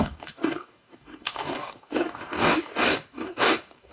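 Crunching and chewing of spicy corn chips, in a string of irregular crunchy bursts.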